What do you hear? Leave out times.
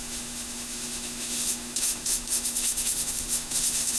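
Paintbrush bristles brushing thinned paint onto a canvas, a faint scratchy swishing in short bouts of strokes. A steady low hum runs underneath.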